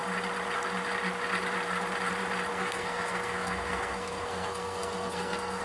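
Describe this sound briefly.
Steady hum with a constant faint whine over a low hiss, indoor room tone, with one short click late on.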